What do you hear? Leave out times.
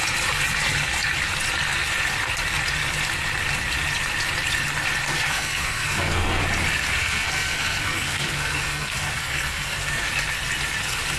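Raw quail frying in hot oil in a karahi: a steady sizzle with fine crackling.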